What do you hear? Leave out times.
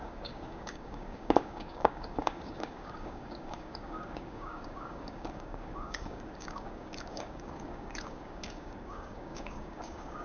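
Close-miked eating of bún đậu mắm tôm: biting and chewing fried tofu and fried sides, with crisp crunches and many small clicks from the mouth.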